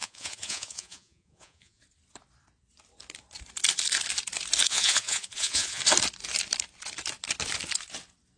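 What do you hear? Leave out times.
Foil trading-card pack wrappers being torn open and crinkled, along with cards being flicked and slid against each other as they are sorted.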